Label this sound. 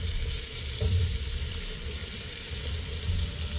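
frying fish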